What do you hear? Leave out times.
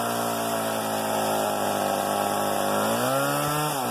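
Homelite XL two-stroke chainsaw running while cutting into a log. The engine pitch dips and recovers again and again as the chain bites into the wood.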